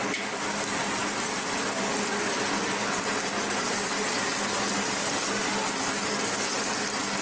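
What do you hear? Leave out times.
Foie gras slices sizzling and crackling steadily in their own rendered fat in a hot stainless steel pan, with a low steady hum underneath.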